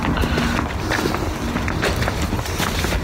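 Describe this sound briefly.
Footsteps on a dirt path, a run of light, irregular steps with small knocks and rustles from the phone being carried.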